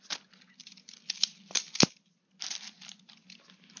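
Scattered clicks and light knocks of metal balisong trainers being handled and swung open, with some crinkling of plastic. One sharp click about two seconds in is the loudest.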